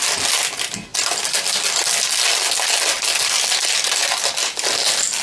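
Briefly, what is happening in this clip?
Small clear plastic bag crinkling and rustling as hands open it and pull out a fishing lure.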